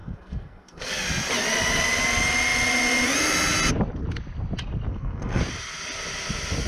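Power drill with a quarter-inch bit boring a hole through a kayak's plastic deck. There is one run of about three seconds that spins up and holds a steady whine, then a second, shorter run near the end.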